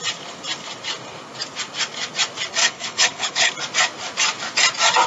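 Kitchen knife slicing through a very firm red onion on a cutting board: a quick series of short cutting strokes, coming faster and louder toward the end.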